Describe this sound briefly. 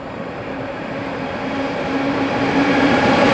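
Siemens Vectron class 193 electric locomotive approaching and passing.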